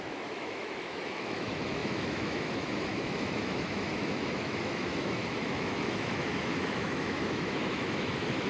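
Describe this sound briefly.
A swollen beck in spate rushing over rocky rapids: a loud, steady sound of white water.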